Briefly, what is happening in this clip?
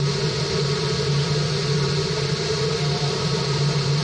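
Steady low hum and rush of a fish-farm tank's water circulation.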